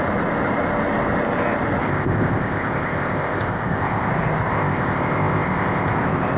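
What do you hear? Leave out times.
Steady street traffic noise.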